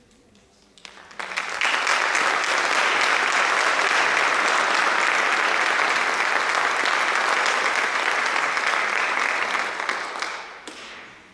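Audience applauding in a concert hall at the end of a piece, rising in about one and a half seconds in, holding steady, then dying away near the end.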